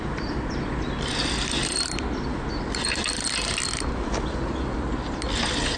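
Spinning reel clicking in several bursts of rapid ticks, about a second each, while a hooked carp is being played on a bent rod and pulls against the drag.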